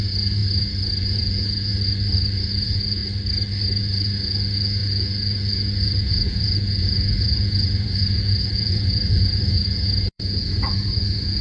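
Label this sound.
cricket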